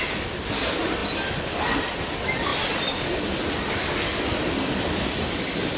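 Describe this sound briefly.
Freight train cars rolling slowly through a level crossing: a steady, continuous noise of steel wheels running over the rails.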